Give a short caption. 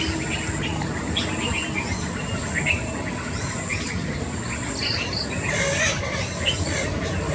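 Insects trilling with a steady high-pitched pulsing tone.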